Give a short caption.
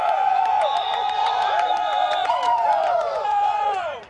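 Several men yelling and shouting over one another on a football field during a play.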